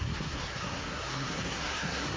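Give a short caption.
Wind buffeting the microphone of a moving motorbike.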